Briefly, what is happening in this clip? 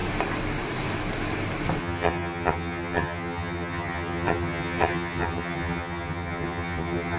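Wooden spatula stirring brain pieces frying in masala in a nonstick pan, with a steady sizzle. Irregular sharp knocks come from the spatula striking the pan.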